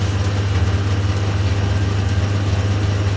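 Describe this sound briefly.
A few sharp knocks as the work is handled.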